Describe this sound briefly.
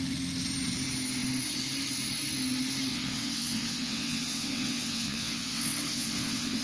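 Pulling tractor's engine running flat out under full load as it drags the weight-transfer sled, a loud steady howl whose pitch wavers slightly.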